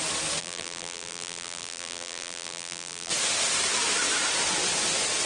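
Fountain water jets rushing up and splashing back down onto the wet floor, a steady hissing rush that swells briefly a little past the middle.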